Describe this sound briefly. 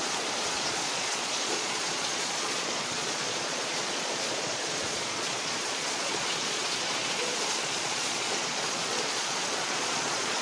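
Heavy rain falling steadily on trees and foliage, a constant even hiss.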